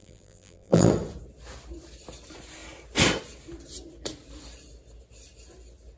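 A loose steel hatchet head set down on a mat-covered workbench, one sharp knock about a second in. A lighter knock follows a couple of seconds later, then two small clicks as tools are handled on the bench.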